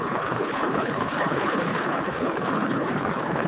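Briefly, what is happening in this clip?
Steady, even rushing drone of a Seastreak ferry under way: engine noise mixed with the rush of its passage through the water and air.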